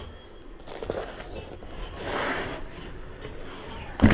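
Scissors snipping through packing tape and a cardboard box, with tape and paper crinkling as it is pulled away, and a sharp knock near the end.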